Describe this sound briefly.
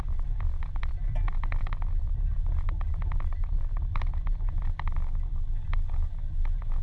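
Steady low rumble of a small vehicle riding slowly over grass, with irregular rattling and clicking and the rush of air against the low-mounted camera's microphone.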